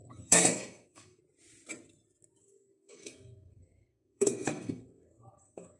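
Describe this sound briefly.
A serving utensil clattering against a pot and a ceramic plate as braised chicken feet are dished out.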